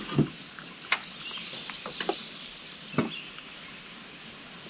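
A sharp knock right at the start, then a few fainter scattered knocks against the metal jon boat, over a steady high buzz of swamp insects.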